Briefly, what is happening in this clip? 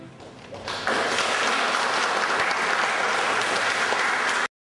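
The piece's final held chord fades out.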